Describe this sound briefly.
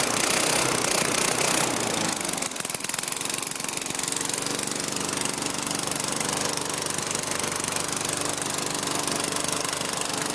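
Tecumseh 3.5 hp single-cylinder engine on an MTD 21-inch push mower running on a warm start.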